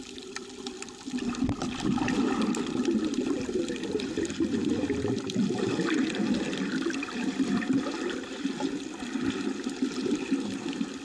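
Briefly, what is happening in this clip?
Muffled underwater water noise heard through a submerged camera housing.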